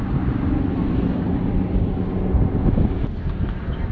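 Car driving along a gravel desert road: steady, loud tyre and engine rumble with wind buffeting the microphone.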